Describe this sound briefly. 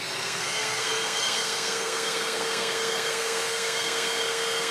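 Hoover PowerDash FH41000 hard floor cleaner switched on.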